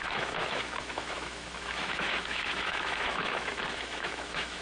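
Newspaper pages being handled and turned, with a run of irregular rustles and crinkles.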